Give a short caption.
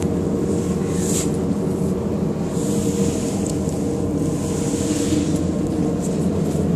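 Steady low mechanical hum holding several fixed pitches, with faint brief hissy rustles over it now and then.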